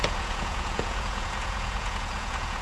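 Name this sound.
pickup truck engine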